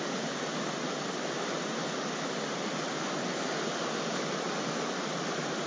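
Fast creek current rushing over rocks through whitewater riffles: a steady, even rush of water.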